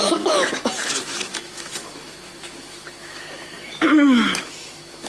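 A voice in a short burst near the start and again about three and a half seconds in, with quiet room tone and a few faint clicks between.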